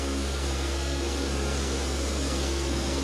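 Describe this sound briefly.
NASA C-130's four Allison T56 turboprop engines and propellers running at takeoff power as the takeoff roll begins, heard from the flight deck as a loud, steady drone with several steady propeller tones.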